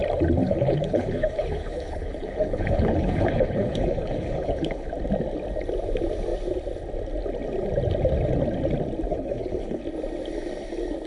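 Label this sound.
scuba bubbles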